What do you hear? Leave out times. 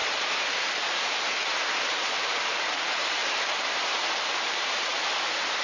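Several HO scale model trains running at once.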